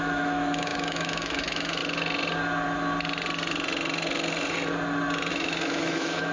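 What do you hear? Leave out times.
Wood lathe running with a steady hum while a hand-held turning tool cuts into the spinning wood of a pendant blank, taking off the last of its centre index hole. The cutting hiss comes and goes in short repeated passes.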